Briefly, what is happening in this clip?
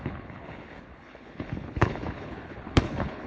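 Fireworks going off all around: a dense, irregular run of sharp bangs and pops, many overlapping.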